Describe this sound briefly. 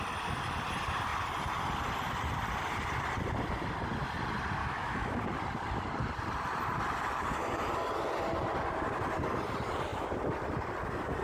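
Freeway traffic: a steady wash of car and truck tyre and engine noise from the lanes below, with wind buffeting the microphone.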